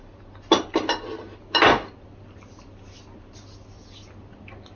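Metal spoon and soup bowl clinking as they are handled: a quick run of clinks about a second in, then one louder knock just before two seconds.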